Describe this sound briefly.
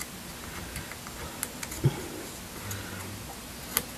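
Light, irregular clicks and taps of a plastic spudger against the battery and frame inside an opened iPhone SE (2020), working at the battery's adhesive tabs.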